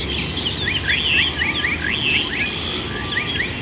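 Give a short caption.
A chorus of many birds calling at once, a dense, continuous scatter of short, quick, falling high-pitched notes, over a low steady hum.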